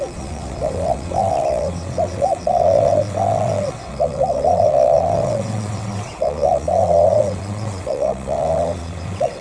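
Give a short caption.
Spotted doves cooing in a long run of repeated short phrases, one after another.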